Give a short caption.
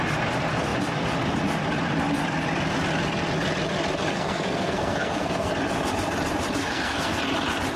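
Passenger coaches rolling close past at a steady pace behind a departing MLW MX627 diesel locomotive, with a continuous clatter of wheels over the rails and some wheel squeal.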